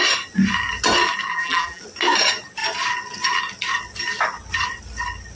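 Makhana (fox nuts) being stirred in a metal pan while dry-roasting in a little ghee: a utensil scrapes and knocks against the pan, and the pan rings briefly after the harder knocks, at irregular intervals of about a second.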